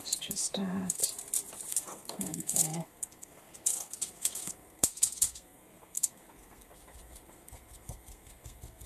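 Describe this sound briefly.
Sponge ink dauber dabbing ink through a plastic stencil onto card. The taps come in several short runs of quick, light pats, with pauses between them.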